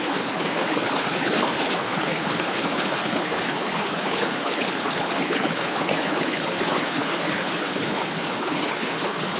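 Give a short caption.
Small stream cascading over rocks and splashing into a wire-mesh basket fish trap, a steady, unbroken rush of water. A thin, steady high tone sits above it.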